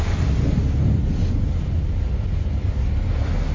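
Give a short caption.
A ferry's engine running with a steady low drone, over the rush of its churning wake and wind buffeting the microphone.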